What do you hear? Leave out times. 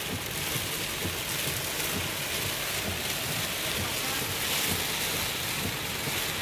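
Heavy rain beating on a moving car's roof and windshield, heard from inside the cabin as a loud, steady rushing noise with small, irregular surges.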